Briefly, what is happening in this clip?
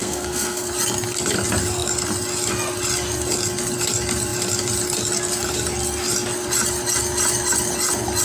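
A utensil stirring a thickening cornstarch-and-peanut sauce in a pan, with continual small scraping clicks against the pan. A steady hum runs underneath.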